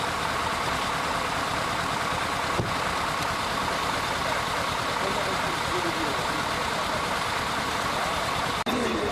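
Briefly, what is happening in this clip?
Vehicle engines idling steadily under faint background voices.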